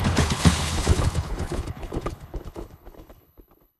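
Galloping horse hoofbeats, a rapid drumming of strikes over a low rumble, fading out over the last second or so.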